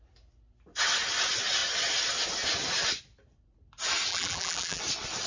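Compressed-air blow gun hissing in two long blasts, the first starting about a second in and the second after a short pause.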